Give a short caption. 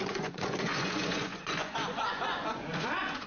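Crockery and metal clinking on a serving tray as a cover is lifted off it and the things under it are handled, with a few sharp clinks under voices.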